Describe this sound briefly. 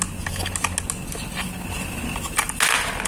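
Plastic toy garbage truck loaded with marbles being handled and moved by hand.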